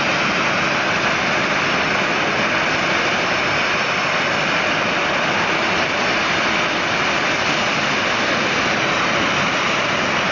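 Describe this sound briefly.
Boeing 737-800's CFM56-7B jet engines running at taxi power as the airliner rolls slowly close by: a steady, even rush of jet noise with a faint whine.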